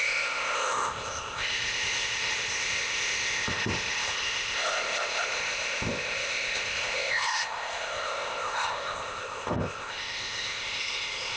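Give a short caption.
Scattered knocks and clicks of wooden pieces.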